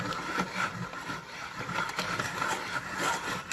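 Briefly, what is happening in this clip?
Hand-cranked metal meat grinder turned steadily while grinding persimmon fruit.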